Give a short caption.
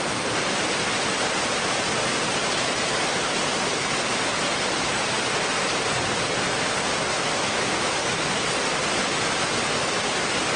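Steady, even rushing din of a fish-processing line: conveyor belts and machinery running, with a water-like hiss.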